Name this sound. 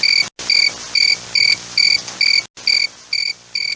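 chirping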